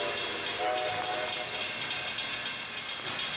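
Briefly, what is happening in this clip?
Baldwin 2-8-0 steam locomotive approaching unseen.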